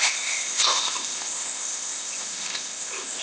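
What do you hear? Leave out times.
Steady high insect drone, with scattered light taps and knocks throughout.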